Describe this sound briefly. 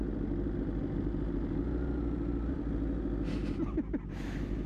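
BMW S1000RR's tuned inline-four engine idling steadily at a stop.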